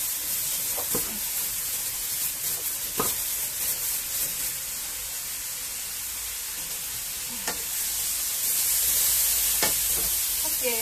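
Paste frying in a wok over a gas flame: a steady, high sizzling hiss with a few faint clicks, growing louder for a moment near the end.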